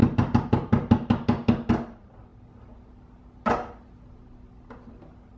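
Hand rapidly slapping the base of an upturned cake tin, about seven knocks a second for two seconds, to loosen the baked sponge so it drops out; one harder single knock follows about three and a half seconds in.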